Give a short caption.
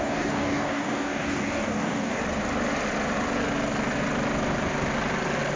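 Air ambulance helicopter taking off and climbing away.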